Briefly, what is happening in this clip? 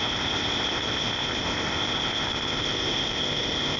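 Crickets chirring steadily in a high, continuous trill that dips briefly now and then.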